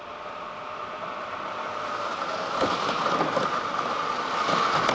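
Electric motor and gear whine of a Traxxas TRX-4 scale RC crawler driving on a dirt trail, growing steadily louder as it comes closer. From about three seconds in, its tyres crunch and scatter dirt and small stones.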